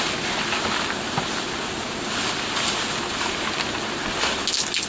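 Steady background hiss, with a quick run of sharp slaps and taps near the end as wet socks are peeled off and tossed onto a wooden doorstep.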